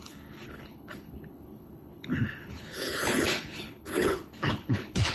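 Ramen noodles being slurped in a string of short, noisy sucks, starting about two seconds in.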